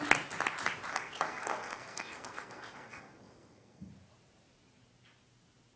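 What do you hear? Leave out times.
Audience applauding.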